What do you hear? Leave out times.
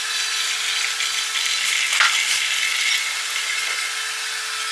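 Milk poured in a thin stream from a squeeze bottle into a stainless-steel jug: a steady hiss.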